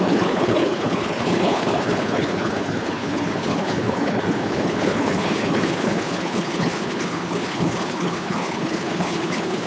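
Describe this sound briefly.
Steady running and splashing water in a live hagfish tank, with a low steady hum beneath.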